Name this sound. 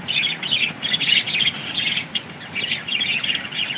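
bird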